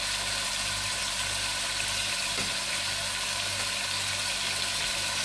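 Chicken pieces, just lifted from the stock, sizzling in hot oil and onions in a cooking pot: a steady frying hiss.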